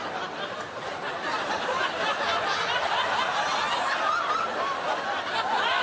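A studio audience laughing and chuckling, many voices at once, with no break.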